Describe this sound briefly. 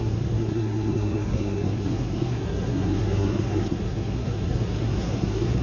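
Youth racing quad's engine running hard, heard from a camera mounted on the machine, its pitch rising and falling with the throttle through the straights and turns.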